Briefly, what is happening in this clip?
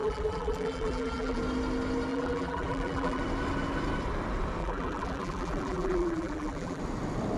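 Super73 Z Miami electric bike's hub motor whining under throttle.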